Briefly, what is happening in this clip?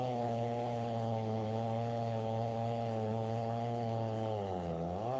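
Two-stroke chainsaw in an Alaskan chainsaw mill ripping lengthwise through a log on its first cut.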